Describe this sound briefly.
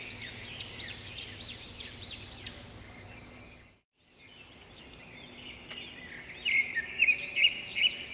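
Small birds chirping and singing in quick trills, in loud bursts with quieter stretches between.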